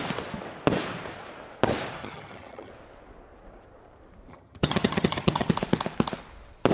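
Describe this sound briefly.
Aerial fireworks bursting overhead: a dense run of bangs and crackling, each volley starting suddenly and trailing off.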